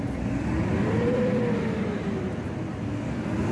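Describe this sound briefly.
A truck running on the road, heard from inside its cab: a steady engine rumble with a whine that rises and falls a few times.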